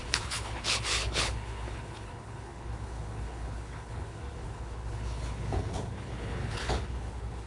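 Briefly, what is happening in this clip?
Scattered knocks and clicks from plastic drum fittings and tools being handled.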